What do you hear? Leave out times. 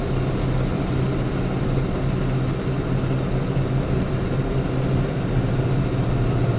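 Steady road noise from a vehicle cruising at motorway speed: tyre and wind rush over a constant low engine drone, as heard from the cabin.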